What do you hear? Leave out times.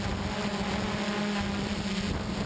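DJI Flame Wheel F550 hexacopter's brushless motors and propellers humming at a steady pitch, heard from the camera on the craft.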